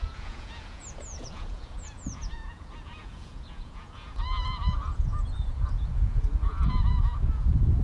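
Geese honking, a few calls at a time about four and a half and six and a half seconds in, over a low rumble of wind on the microphone that grows louder from the middle on. A small bird gives a few high, falling chirps a second or two in.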